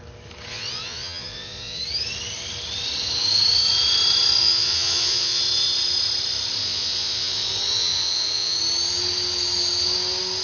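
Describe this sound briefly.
EXI 450 Pro electric RC helicopter's brushless motor and rotor running with a high whine.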